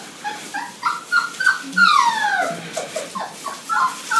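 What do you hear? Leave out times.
Five-week-old Old English Sheepdog puppies whimpering and yipping in many short high calls.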